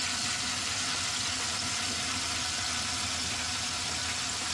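Battered fish deep-frying in hot oil in a fish fryer: a steady, even sizzle.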